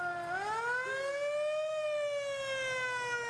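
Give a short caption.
Siren on the approaching 1956 Cadillac parade limousine, wailing as one pitched tone.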